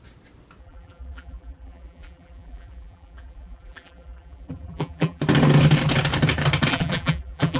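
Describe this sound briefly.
Oliver Hibert tarot deck and its cardboard box handled close to the microphone.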